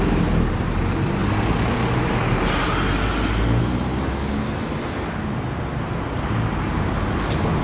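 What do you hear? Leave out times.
Street traffic with a NAW/Hess BT-25 electric trolleybus driving past close by, its tyres and running gear rumbling.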